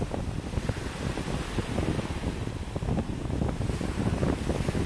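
Small surf breaking and washing up onto a sandy beach, a steady rushing of water, with wind buffeting the microphone.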